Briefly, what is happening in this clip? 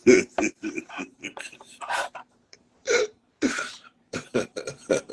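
A man laughing hard.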